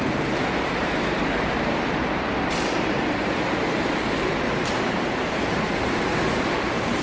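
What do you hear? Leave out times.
Go-kart engines running steadily as karts lap an indoor track, a loud continuous drone filling a large hall.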